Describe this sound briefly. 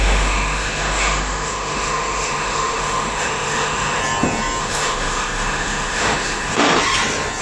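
Cut-throat razor scraping across a lathered, shaven scalp in short strokes.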